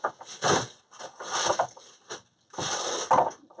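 Craft materials being handled and set down, in a few short rustling bursts, with a sharp tap or click a little over three seconds in.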